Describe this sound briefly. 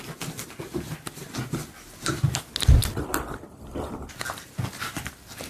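A litter of puppies chewing and tearing at raw meat carcass pieces: scattered small clicks, smacks and crunches.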